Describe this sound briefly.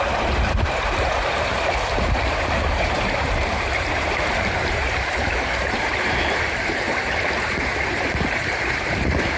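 River water flowing over shallow riffles: a steady rushing and gurgling of current, with a few brief low thumps on the microphone.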